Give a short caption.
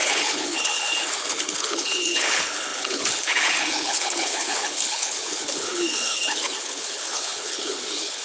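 Racing pigeons cooing at the loft, a steady run of low throbbing coos throughout.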